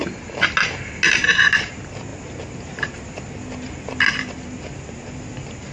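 Metal spoon clinking and scraping against a plate as food is scooped up: a quick run of clinks between about a half and one and a half seconds in, then single clinks later. A short hummed 'mm' near the start.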